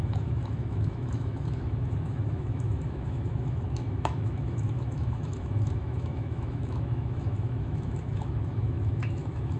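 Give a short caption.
Corgi eating from a stainless steel bowl.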